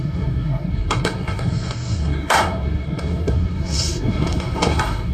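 Hot Wheels blister-carded cars being handled and shuffled in a cardboard box: scattered clicks and rustles of plastic blisters and card, with one sharp click about two and a half seconds in. A steady low hum runs underneath.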